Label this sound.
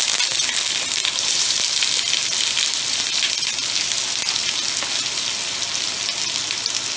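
frying onions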